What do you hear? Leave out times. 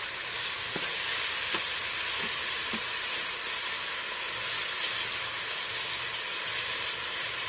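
Pieces of red meat and garlic frying in oil in an aluminium pot, stirred with a metal ladle.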